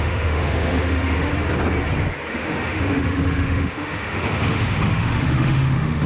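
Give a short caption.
Diesel engine of heavy earthmoving machinery running steadily under work.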